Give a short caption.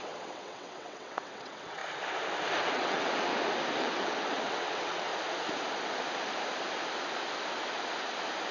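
Shallow sea surf washing in and out over sand at the water's edge.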